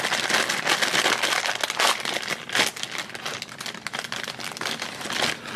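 Shiny black plastic wrapper of a Funko Mystery Minis blind-box figure crinkling and rustling as hands work it open and pull the vinyl figure out, with many irregular crackles.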